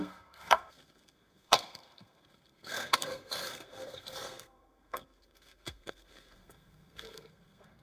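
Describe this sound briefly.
Thin pine poles knocking and clattering against each other as they are handled.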